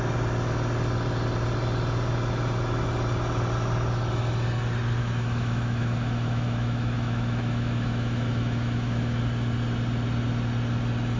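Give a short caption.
Single-engine propeller plane's engine and propeller, a loud steady drone in cruise heard inside the cabin.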